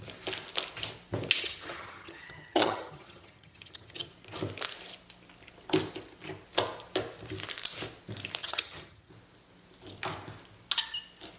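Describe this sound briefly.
Clear purple slime packed with melamine-sponge cubes being squeezed and kneaded by hand.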